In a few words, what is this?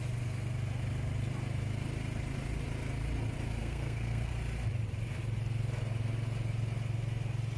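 motorcycle engine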